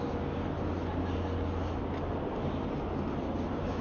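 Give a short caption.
Steady low hum of road traffic and idling vehicles, with a continuous hiss over it.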